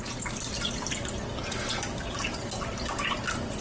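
Sumac-steeped water dripping and trickling from a colander of soaked staghorn sumac berries into a metal bowl of liquid below, a run of many small, irregular drips.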